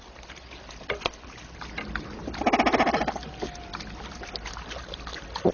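A cormorant giving one harsh, raspy croak of under a second, about two and a half seconds in, amid scattered light knocks and water sounds.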